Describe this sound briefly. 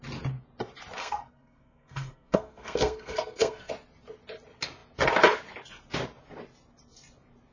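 Hockey cards and packs being handled by hand: irregular taps, clicks and rustles as cards are slid, stacked and set down.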